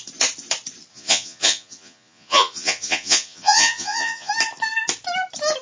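A small blade scraping peel off a raw potato in quick, separate strokes, about two or three a second. From about halfway, a high voice hums a short tune of clipped notes that steps down in pitch near the end.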